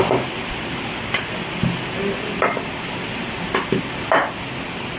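Wooden rolling pin rolling out naan dough, with a few short, scattered knocks as the pin taps the rolling surface, over a steady faint hiss.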